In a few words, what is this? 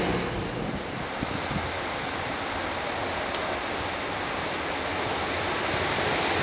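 diesel train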